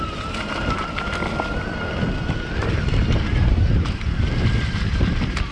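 Electric mountain bike's 1000-watt Bafang mid-drive motor whining at a steady high pitch under throttle, stepping up slightly about two and a half seconds in. Beneath it run wind on the microphone and the rumble of knobby tyres on a dirt trail, with scattered clicks and rattles.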